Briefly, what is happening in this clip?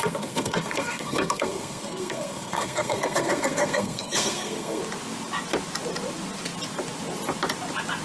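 Bench chisel paring a tenon cheek by hand in straight-grained wood: faint, short, crisp cutting clicks and snaps as the blade slices off thin shavings.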